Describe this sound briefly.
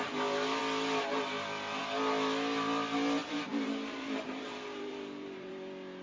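NASCAR Xfinity stock car's V8 engine at high revs, heard from an onboard camera.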